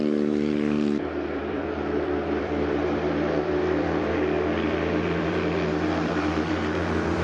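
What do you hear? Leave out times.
Fiat 126p rally car's air-cooled two-cylinder engine driven hard, revving loudly with its pitch falling and climbing again a few times as the driver shifts and lifts.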